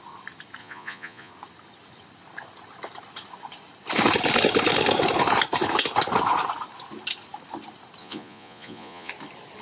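Wood pigeon's wings clattering as it bursts up from the water's edge, a rapid flurry of wingbeats about four seconds in that lasts some two seconds. Near the end, wingbeats come again as a wood pigeon flies down to the bank.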